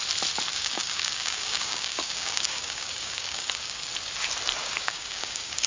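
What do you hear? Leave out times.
Sliced vegetables frying in a steel pan over a small wood-burning camp stove.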